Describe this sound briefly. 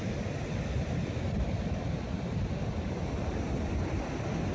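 Heavy surf breaking on a sandy beach.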